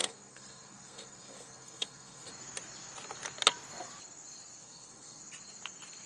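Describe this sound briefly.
Irregular clicks and knocks of hands handling the plastic air cleaner housing and its metal mounting screws on a Briggs & Stratton mower engine. Crickets chirp steadily and high-pitched underneath.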